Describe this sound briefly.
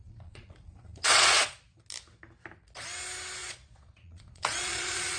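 Cordless driver backing out the screws of a chainsaw's top cover to get at the carburetor: one short, loud burst.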